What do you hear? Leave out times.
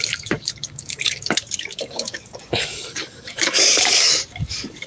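Water dripping and trickling from an outdoor spigot and garden hose as the spigot is shut off, with many small knocks from handling the tap and hose.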